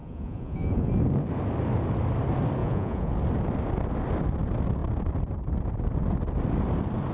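Loud wind buffeting the microphone of a paraglider in flight: a dense, low rushing noise that dips for a moment at the start, then holds steady.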